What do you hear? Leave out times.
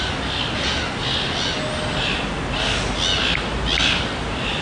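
Birds calling.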